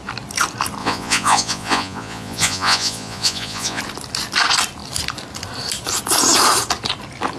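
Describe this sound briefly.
Close-miked eating of raw soy-marinated shrimp: shells cracking and being pulled off by hand, bites and chewing, in quick irregular clicks and crunches.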